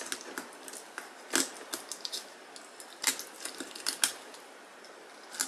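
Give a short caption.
Kitchen knife filleting a sea bream on a bamboo cutting board: an irregular run of sharp clicks and crunches as the blade works along the backbone and rib bones and knocks on the board.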